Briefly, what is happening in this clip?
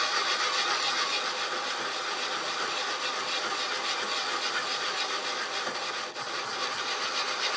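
Metal hand-plane frog being rubbed in rapid back-and-forth strokes on an oily abrasive slurry over plate glass: a steady gritty scraping as it is lapped, the even abrasion showing whether the frog is flat.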